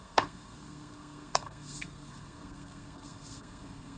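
Plastic spice shaker of dried minced onion being handled and shaken over a roasting pan: two sharp clicks about a second apart, then faint soft rattling as the flakes are shaken out.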